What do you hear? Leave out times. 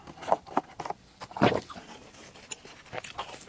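Close-up crunching and chewing of a fried dough stick (youtiao).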